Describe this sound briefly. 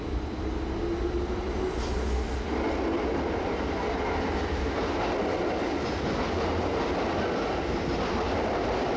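A Kintetsu 21000 series Urban Liner Plus electric train pulling out of an underground station: a rising motor tone as it gets under way.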